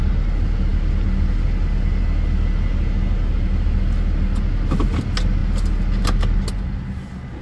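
Steady low rumble of a car's idling engine heard from inside the cabin. A few sharp clicks come in the second half.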